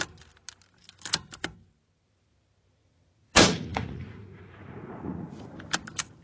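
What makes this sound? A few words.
rifle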